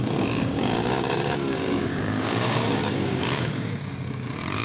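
Trail motorcycle engines revving over and over, the pitch rising and falling. There are sharp blips of throttle about a second in, again around two and a half seconds, and once more a little later.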